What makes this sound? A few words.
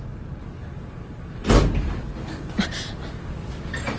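knocks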